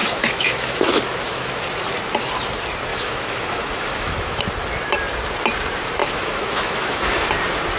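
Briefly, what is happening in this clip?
A metal spoon stirring cooked rice in a large aluminium pot, with scattered knocks and scrapes against the pot's side over a steady background hiss.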